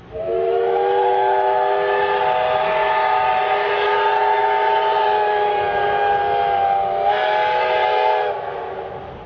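Steam whistle of the SNCF 141.R.1244 Mikado locomotive giving one long blast of about eight seconds. Several tones sound together, brightening briefly just before it shuts off and dies away.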